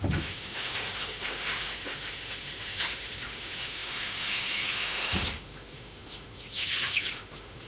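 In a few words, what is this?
water tap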